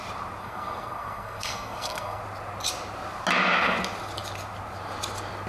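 Light clicks and taps of fingers working a small steel vise tail cap, over a steady low hum. A louder half-second sound comes about three and a half seconds in, and another starts near the end.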